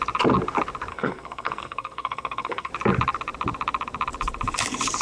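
Foil booster-pack wrappers crinkling and packs tapping against one another as they are picked up and stacked by hand: a few sharp taps, then a brief crinkle near the end.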